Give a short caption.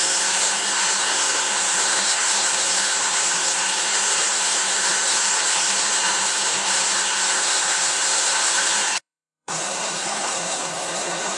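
Twin outboard motors driving a boat at speed, a loud steady drone mixed with the rush of wind and churning water.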